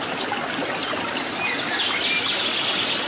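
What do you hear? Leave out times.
White-eyes (pleci) singing fast.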